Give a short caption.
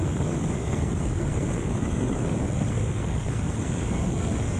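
Light propeller aircraft in flight: a steady drone of engine, propeller and rushing air at an unchanging level.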